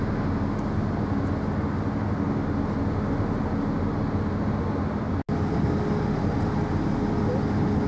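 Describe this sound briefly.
Steady low rumble of the MV Normandie ferry under way, with a faint engine hum, broken by four momentary dropouts.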